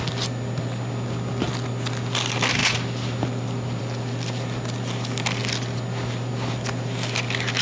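Bible pages being turned at a pulpit: a few short paper rustles, the loudest about two and a half seconds in, over a steady low hum.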